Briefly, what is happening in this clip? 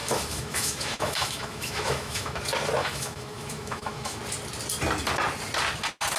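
Scattered knocks, clacks and rustling, with no steady rhythm, as people move about and handle things among loose wooden boards.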